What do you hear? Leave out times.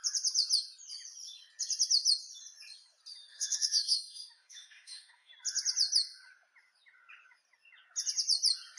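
A songbird singing.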